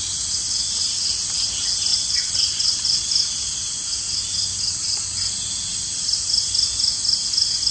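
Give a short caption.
Insects calling steadily.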